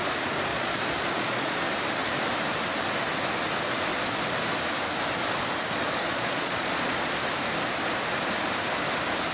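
Waterfall cascading down tiered rock ledges into a rocky stream: a steady, unbroken rush of falling water.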